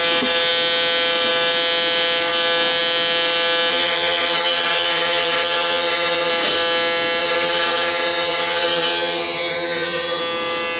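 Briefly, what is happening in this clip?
Cordless electric hair clipper running with a steady buzz as it shaves the hair at the nape, with a few sharp clicks.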